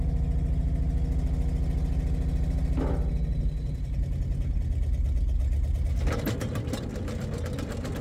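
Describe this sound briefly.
GMC feed truck's engine starting and settling into a steady run.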